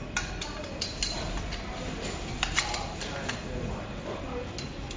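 Scattered light metallic clicks and clinks from small bolts, nuts and steel frame tubes of a pull-up station being handled on a tile floor.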